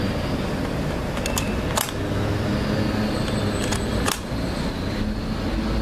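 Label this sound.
toy camera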